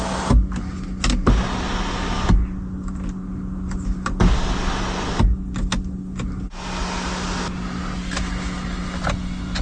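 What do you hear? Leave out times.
Electric motor of a Nissan X-Trail's panoramic sunroof running with a steady hum inside the cabin.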